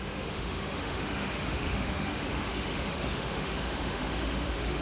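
Passenger van's engine idling: a steady low rumble.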